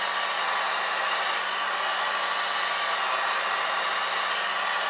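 Small handheld hair dryer running steadily, an even rush of blown air with faint steady motor tones, aimed at wet alcohol ink on paper.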